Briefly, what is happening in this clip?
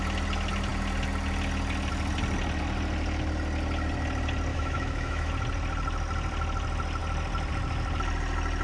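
Diesel engine of a Morooka tracked carrier running steadily at idle.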